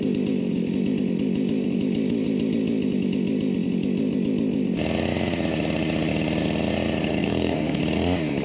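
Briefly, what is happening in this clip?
Gas chainsaw running and cutting a green-wood beam.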